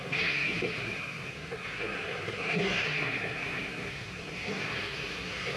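Ice skate blades scraping the ice in short hissy swells, three of them about two seconds apart, over a steady low hum in a large ice arena.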